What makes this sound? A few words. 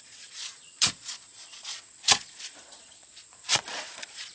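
hand tool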